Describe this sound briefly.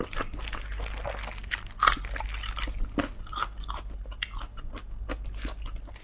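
Close-miked eating: a person biting into and chewing oily braised lamb intestines, with many short, wet bites and chews at an irregular pace.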